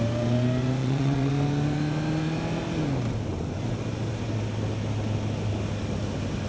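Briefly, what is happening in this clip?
Motorcycle engine pulling uphill.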